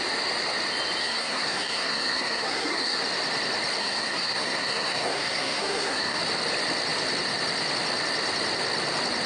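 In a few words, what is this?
insects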